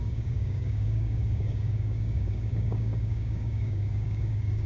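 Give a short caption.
Fifth-generation Chevrolet Camaro engine idling steadily with a deep, even hum, heard close up.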